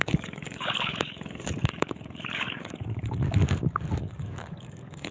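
Seawater sloshing and splashing around a camera held at the surface, with a few sharp knocks. About two and a half seconds in, the camera goes underwater and the sound turns to a low, muffled rumble.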